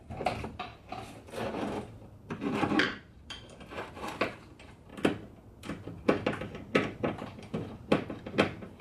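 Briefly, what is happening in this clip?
Small screws and nuts being tightened to fasten a taillight resistor to its metal bracket: irregular clicks, taps and scraping rubs of small metal parts and a tool, in short clusters with brief pauses.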